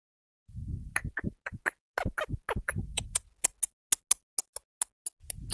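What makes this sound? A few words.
clicks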